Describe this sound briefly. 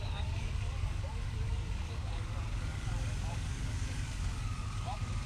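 Background voices of a crowd of bystanders over a steady low rumble of idling vehicle engines in the street.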